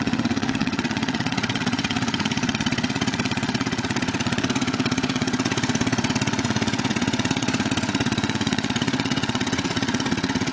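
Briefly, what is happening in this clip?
Small engine of a mud boat tiller running at a steady speed while it churns through a flooded rice paddy: an even drone with a strong hum that holds the same pitch throughout.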